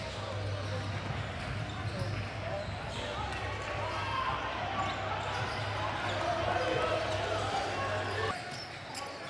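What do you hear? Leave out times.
A basketball bouncing on a hardwood gym floor, in repeated sharp thuds, under echoing voices of players and spectators.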